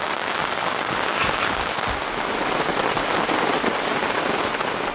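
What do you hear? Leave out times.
Steady rain pattering on the ground and gear, a dense hiss of small drops with a few sharper drips.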